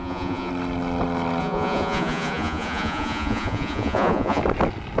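Single-engine propeller light aircraft flying overhead, its engine a steady drone that falls slightly in pitch and fades about three and a half seconds in. Near the end come several loud, short bursts of noise.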